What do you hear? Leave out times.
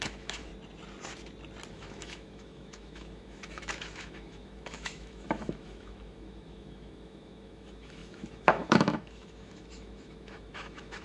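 Stiff paper petals rustling and crinkling as they are handled, glued and pressed into place on a large paper flower, with now and then a short, louder crackle of the paper.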